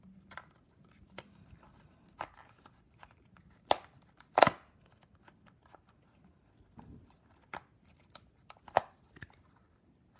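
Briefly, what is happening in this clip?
Plastic card scraping in the seams of a DJI Mavic Air's plastic shell, with irregular sharp plastic clicks as the body clips are pried.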